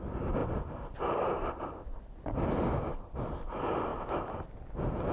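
A person breathing faintly and close to the microphone, an even rhythm of breaths roughly one every second or so.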